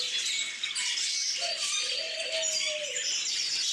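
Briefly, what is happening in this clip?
Many small cage birds, zebra finches and budgerigars, chirping and chattering without a break.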